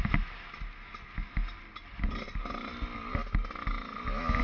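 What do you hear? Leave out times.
Motocross bike engine revving up and down as it is ridden round a dirt track, pitch climbing as it accelerates and dropping off between climbs, with wind buffeting the microphone.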